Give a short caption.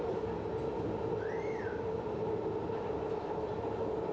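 In-car running noise of a Kawasaki C151 EMU: a loud, steady drone of the train's motors and wheels on the track.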